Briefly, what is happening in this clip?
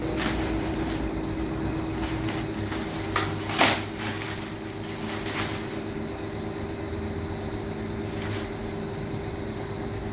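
A steady mechanical hum with occasional sharp knocks and rustles of plastic-wrapped soda bottles being handled on a tiled floor.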